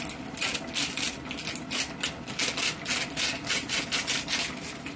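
Pot of instant ramen at a rolling boil on an induction hob, bubbles popping in a quick, irregular run of light clicks over a faint steady hum; the clicks thin out near the end.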